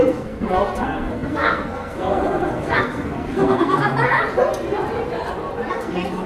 Zugankunft Grellingen - Zugankunft Grellingen
Zugankunft in Grellingen im Laufental, Birs